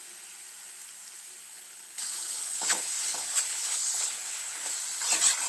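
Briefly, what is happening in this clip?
Carrot halwa sizzling in freshly added ghee in a non-stick pan while a spatula stirs it, scraping and tapping against the pan in irregular strokes.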